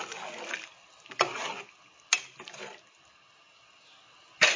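Metal spoon stirring broth in a metal pot: liquid sloshing and scraping with several sharp clinks of the spoon against the pot, the loudest near the end.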